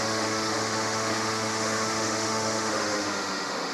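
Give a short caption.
Milwaukee M18 Fuel battery push mower's brushless motor and blade running with a steady hum.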